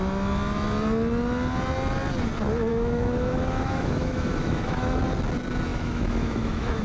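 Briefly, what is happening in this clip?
Triumph Daytona 675R's inline three-cylinder engine, breathing through a Scorpion exhaust, accelerating hard.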